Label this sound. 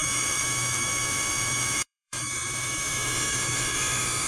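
ultrasonic transducer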